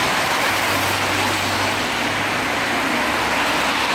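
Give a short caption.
Road traffic passing on a wet street, a steady rush of car tyres and engines on wet asphalt.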